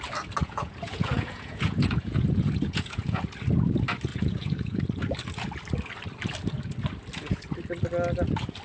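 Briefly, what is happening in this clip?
Wind rumbling on the microphone in uneven gusts aboard a wooden outrigger fishing boat, with a few faint words now and then.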